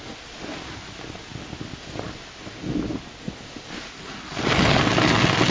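Sponge squeezed by hand in a basin of soapy detergent foam, giving soft wet squelches and crackling bubbles. About four and a half seconds in, a stream of water starts pouring into the foamy basin with a loud, steady splashing rush.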